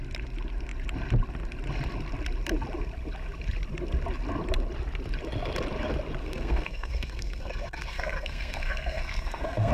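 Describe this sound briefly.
Water recorded underwater.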